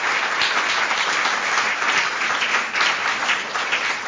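Audience applauding, a steady patter of many hands clapping that eases slightly near the end.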